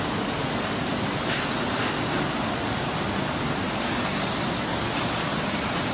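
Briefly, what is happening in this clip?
Steady, loud machinery din of stainless steel tube mills running, with a low hum underneath and a few faint clicks.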